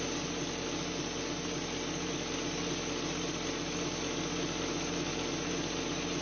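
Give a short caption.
Drywall texture hopper gun spraying with a steady hiss of compressed air, over the steady, even running of the air compressor that feeds it.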